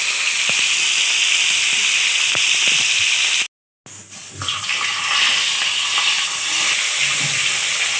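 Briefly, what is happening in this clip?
Rohu fish pieces sizzling steadily as they fry in hot oil in a metal kadai, with a few light clicks of the metal spatula against the pan.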